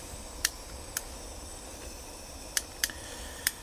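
Firewood burning in a small fire pit: a few sharp crackling pops, about five, spaced irregularly, over a steady low background hiss.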